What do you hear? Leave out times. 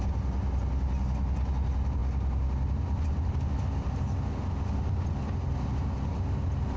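Scania OmniLink CL94UB city bus under way, heard from inside the passenger cabin: a steady engine drone with tyre and road noise.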